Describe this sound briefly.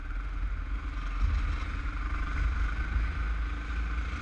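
Wind buffeting a helmet-mounted camera's microphone while riding a motorcycle through city traffic, with the engine running underneath.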